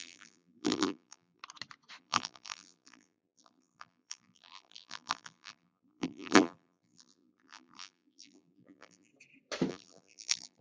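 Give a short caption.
A sealed box of baseball trading cards being opened by hand.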